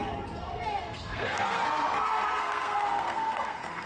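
A basketball being dribbled on a hardwood gym floor among shouting voices from players and spectators. The voices swell louder about a second in, with sharp short ticks scattered throughout.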